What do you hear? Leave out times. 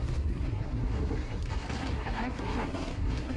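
Mountain bike rolling fast down dirt singletrack: tyres on the trail and the bike clattering over bumps and roots, with wind rumbling on the microphone.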